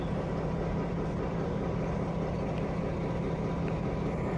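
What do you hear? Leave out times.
Diesel-electric locomotives rumbling past on the track.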